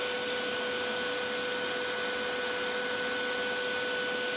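Handheld electric air blower running steadily: a constant rush of air with a steady motor whine.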